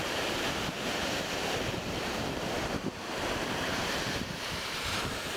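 Ocean surf breaking and washing up on a sandy beach, with heavy wind buffeting the microphone.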